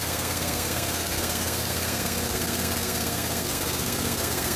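Powered pump of a hydraulic shop press running steadily as the ram presses a new wheel bearing into a UTV bearing carrier knuckle, then cutting off suddenly near the end.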